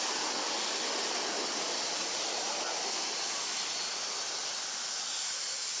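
Steady outdoor background noise: an even hiss with no distinct calls or knocks.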